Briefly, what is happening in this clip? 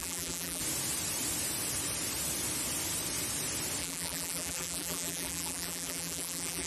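Thin waterfall falling down a rock face into a pool: a steady, even rush of water with a strong high hiss.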